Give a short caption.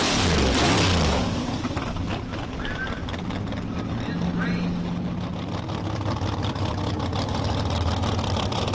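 Drag-racing Camaro's engine revving up on the starting line.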